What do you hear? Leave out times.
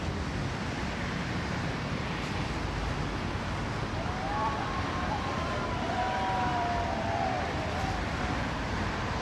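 Steady city traffic noise, an even rumble and hiss.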